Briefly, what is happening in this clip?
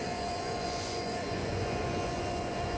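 End mill held in an Albrecht APC milling chuck, rough-milling AISI 1045 steel on a CNC machining center: steady, loud cutting noise with a held whine tone over it.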